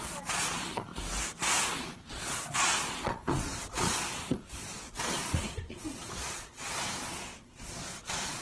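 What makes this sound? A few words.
scrub brush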